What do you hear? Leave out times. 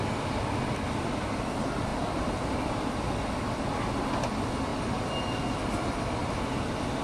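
Steady low rumble with a hiss over it, with no distinct events, like the constant drone of a vehicle or machinery.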